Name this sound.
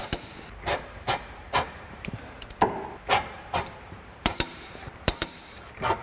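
hand tools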